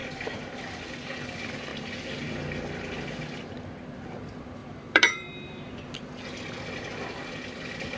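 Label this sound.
hand tools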